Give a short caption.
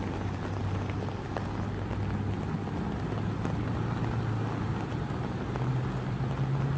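Steady rush of rain and splashing floodwater, under the low hum of car and truck engines wading slowly through deep water on the flooded road.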